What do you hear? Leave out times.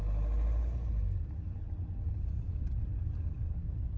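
A car driving slowly, heard from inside the cabin.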